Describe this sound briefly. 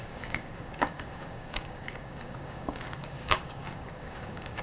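Tarot cards being dealt and laid down on a wooden tabletop: a scattered series of light taps and card slaps.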